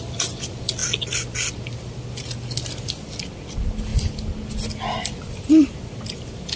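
Close-up eating sounds of two people eating with their hands: chewing with wet mouth clicks and smacks, densest in the first two seconds. About three-quarters of the way through comes one short voiced sound from one of them, the loudest thing in the stretch.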